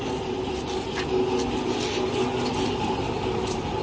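Royal Enfield Bullet's single-cylinder engine running steadily, rising a little in loudness partway through.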